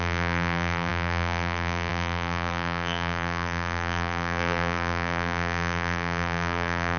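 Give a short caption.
Steady city road traffic: cars, vans and motorcycles passing, making a continuous low rumble of engines and tyres.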